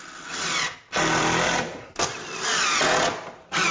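Cordless drill driving cabinet screws, running in several short bursts with brief pauses between.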